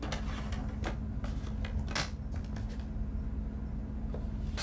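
Sliding-blade paper trimmer in use on cardstock: light handling clicks, one sharp click about two seconds in, then a short swish near the end as the blade slides through the sheet.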